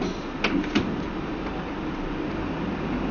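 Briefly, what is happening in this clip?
Interior running sound of a Hino PDG-KV234N2 city bus: a steady rumble.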